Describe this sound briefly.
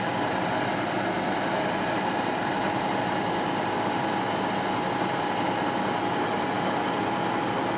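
Willis 1250 Microcut knee-type milling machine running under power: a steady mechanical whir with a steady mid-pitched whine.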